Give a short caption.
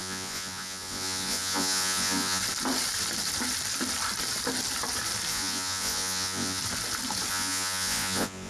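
Chopped onions sizzling in hot oil and ghee in a non-stick pot, stirred with a wooden spatula that scrapes and taps against the pan.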